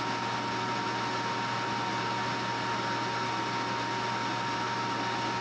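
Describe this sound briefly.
Steady hiss with a thin, unchanging high hum running through it and no other events.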